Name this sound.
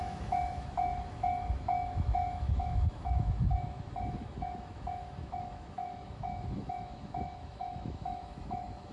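crossing alarm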